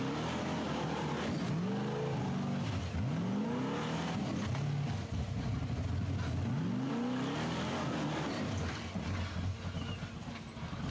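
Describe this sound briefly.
Big-block V8 engine of a rock-crawling buggy on Rockwell axles, revved in short, repeated bursts under load as it climbs a rock ledge.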